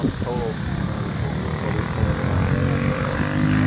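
Go-kart engines droning from across the track, a faint steady hum whose pitch rises slowly in places and which grows a little louder near the end as the karts come around.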